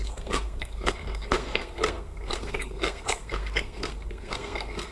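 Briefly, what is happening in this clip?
Close-miked chewing of spicy green papaya salad with rice noodles: a dense, continuous run of wet, crisp crunching bites.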